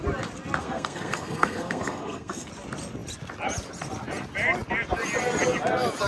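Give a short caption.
Indistinct voices of people talking, with scattered light knocks and clicks throughout.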